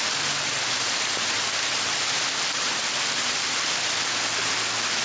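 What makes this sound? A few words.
river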